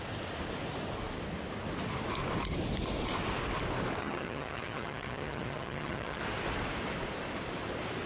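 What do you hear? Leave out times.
Sea waves washing and breaking against a rocky shoreline, a steady rushing wash that swells louder a few times as bigger waves come in, with wind buffeting the microphone.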